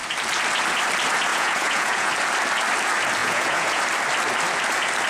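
Large audience applauding, breaking out suddenly and holding at a steady, dense level throughout.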